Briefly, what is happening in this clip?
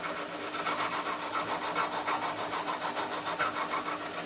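Homemade wood lathe driven by an old cutoff-saw motor.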